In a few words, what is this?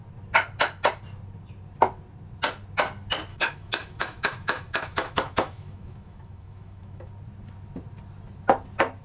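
hammer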